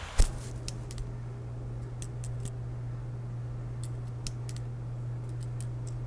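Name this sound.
pen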